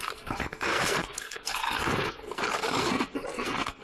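Ice being bitten and crunched between the teeth, in repeated crackly bursts about a second apart.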